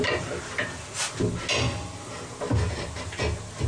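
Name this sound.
spray can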